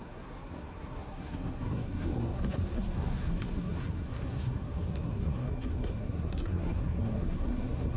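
Car driving, heard from inside the cabin: a steady low engine and road-noise rumble that grows louder about one and a half seconds in.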